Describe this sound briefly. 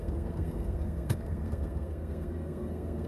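Car engine and road noise heard from inside the cabin while driving, a steady low rumble.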